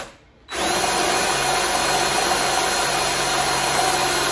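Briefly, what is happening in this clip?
A power drill with a 5/16-inch bit drilling pilot holes through the top sheet-metal layer of a car's trunk lid.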